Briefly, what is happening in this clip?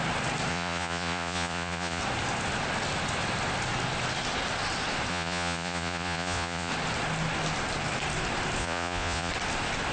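Steady rain drumming on an iron roof, with many fine drop ticks.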